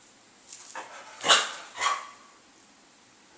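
A dog barking: one sharp bark about a second in, then a shorter, weaker one about half a second later.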